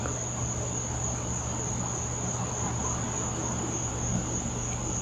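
Crickets chirping in a steady, continuous high-pitched chorus, over a faint low hum.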